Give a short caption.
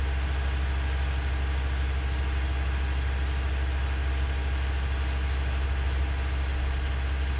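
An engine idling steadily: a constant low drone with a few steady tones above it, holding one speed throughout.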